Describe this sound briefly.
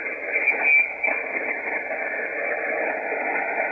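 Shortwave transceiver receiving in lower sideband while the dial is tuned slowly up the 40-metre band.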